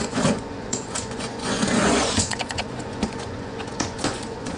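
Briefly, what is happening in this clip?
Cardboard shipping box being opened by hand: irregular clicks, taps and scrapes of cardboard and packing tape.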